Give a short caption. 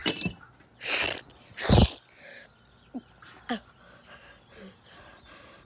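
A person's breath huffing close to the microphone.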